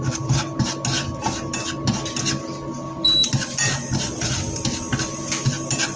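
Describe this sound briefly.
Chopsticks stirring and tossing small mushrooms in a stone-coated non-stick frying pan.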